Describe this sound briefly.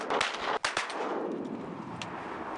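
Shotgun firing at ducks.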